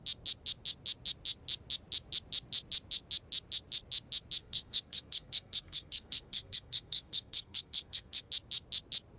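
Strawberry poison dart frog (Oophaga pumilio) calling: a long, even train of short high chirps, about four and a half a second, stopping suddenly about nine seconds in.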